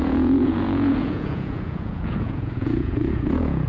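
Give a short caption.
A vehicle's engine driven hard, its pitch rising and falling again and again as it accelerates and slows through the laps.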